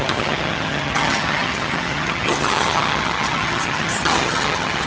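A single sharp, echoing knock of a tennis ball, struck or bounced, about two and a half seconds in, with a few fainter ball or shoe clicks later. Under it runs the steady low hum of the air dome's inflation blowers.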